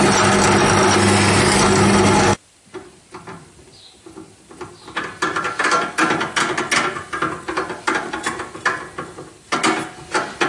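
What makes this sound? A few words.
drill press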